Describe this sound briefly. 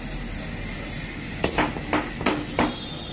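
A heavy knife chopping a tilapia on a wooden chopping block.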